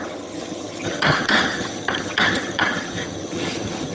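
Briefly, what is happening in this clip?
Chalk tapping and scratching on a blackboard as words and equations are written.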